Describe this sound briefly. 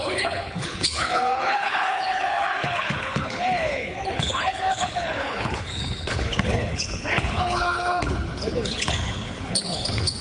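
Basketball bouncing on a wooden gym floor during play, with sharp knocks scattered throughout, and players' voices calling out in between.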